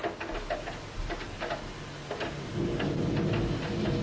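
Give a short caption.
Rain falling, with drops tapping irregularly on a hard surface.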